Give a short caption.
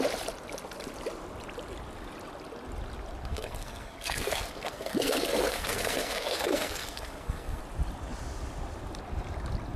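A hooked sockeye salmon thrashing and splashing at the surface of shallow river water, in three bouts.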